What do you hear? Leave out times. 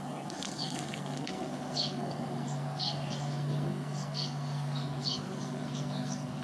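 Small birds chirping, many short high chirps scattered throughout, over a steady low hum.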